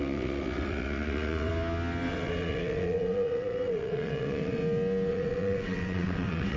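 2015 Yamaha YZF-R1's crossplane inline-four accelerating hard, its note rising steadily in second gear. It drops sharply with an upshift to third about four seconds in, then climbs again.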